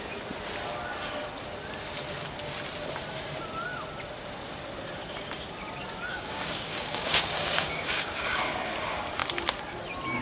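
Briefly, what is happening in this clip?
Steady high-pitched insect chorus. Scattered brief rustles and clicks sound over it.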